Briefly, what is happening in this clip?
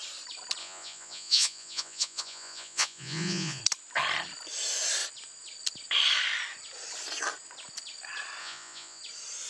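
Chili sauce being dabbed and brushed onto roasted duck eggs with a bamboo stick from a stone mortar.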